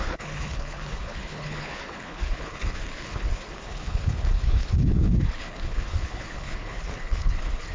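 Wind buffeting the camera microphone: an irregular low rumble that rises and falls, with one stronger gust about five seconds in.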